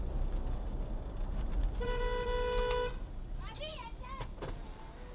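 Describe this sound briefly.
Car interior road and engine rumble heard through a dashcam.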